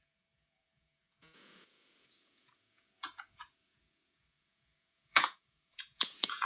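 Computer mouse clicks and keyboard keystrokes in short scattered groups: a sharp click about five seconds in, then a quick run of keystrokes.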